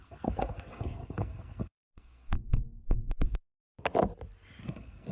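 A quick run of five or six very loud knocks close to the pulpit microphone, all within about a second near the middle, loud enough to clip.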